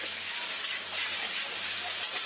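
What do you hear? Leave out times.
Pad thai rice noodles sizzling in a hot wok while a metal spatula scrapes and taps against the wok, stirring and tossing them.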